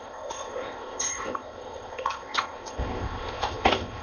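A spatula stirring thick tamarind-and-jaggery chutney in a small nonstick saucepan: irregular scrapes and clicks against the pan. A low steady hum comes in about three seconds in.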